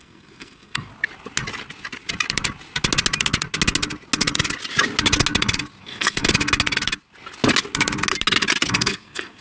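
Hammer tapping on thin galvanized sheet steel clamped in a bench vise, bending over a mounting flange. The taps come in several quick runs with short pauses between them.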